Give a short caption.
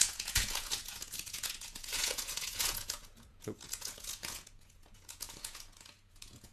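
A foil trading-card pack being torn open, its wrapper crinkling and crackling.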